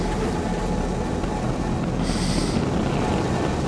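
SpaceX Starship SN15's three Raptor rocket engines at liftoff, a steady, even rumble as the rocket climbs off the pad, heard through the launch video's audio. A brief hiss comes a little past halfway.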